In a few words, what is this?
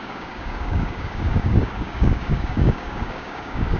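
microphone noise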